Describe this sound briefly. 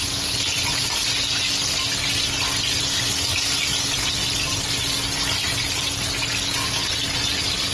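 Chicken wings deep-frying in hot oil, a steady sizzle and crackle. A metal slotted skimmer moves through the oil.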